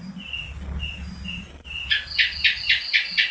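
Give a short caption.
Night-time animal calls.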